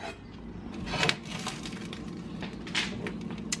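A few scattered knocks and clinks of kitchen items being handled, over a steady low hum.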